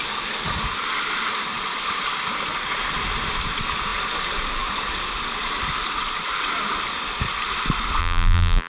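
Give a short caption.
Pool water heard underwater through an action camera's waterproof housing.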